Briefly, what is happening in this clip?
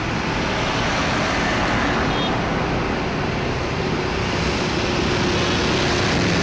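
Large farm tractors driving past one after another on a paved road, their engines and tyres loud and continuous.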